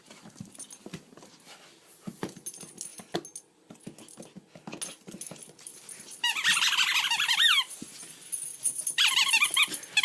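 Small dog playing with a toy on a hardwood floor: scattered light taps and clicks, then two spells of high, wavering squeals, the first about six seconds in and the second about nine seconds in.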